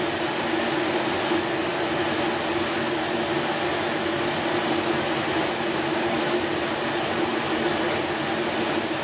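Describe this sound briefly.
Epilog laser engraver running while it engraves a hard maple board: a steady hum and hiss with a constant droning tone.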